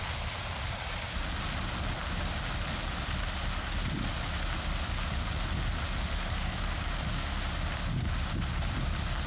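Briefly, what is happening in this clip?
Water draining from a patrol ship's anchor hawse hole, falling steadily down the bow and splashing into the harbour water, over a low steady rumble with a few brief low bumps.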